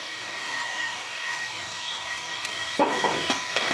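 A steady mechanical whine with a faint hum under it. About three seconds in comes a cluster of sharp knocks and bumps as the camera is picked up and handled.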